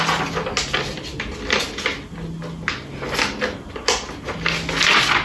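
A sheet of paper being handled and crinkled, with irregular rustles and small taps.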